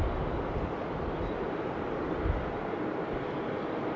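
Distant Boeing 747-400F's four jet engines running, heard as a steady, even roar.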